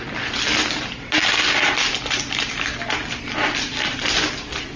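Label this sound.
plastic bag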